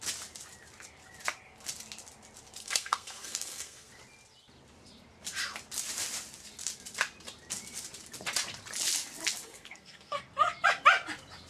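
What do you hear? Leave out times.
Jack Russell terrier leaping and snapping at water balloons: its jaws clap shut with sharp snaps, amid repeated brief bursts of rustling and scuffling.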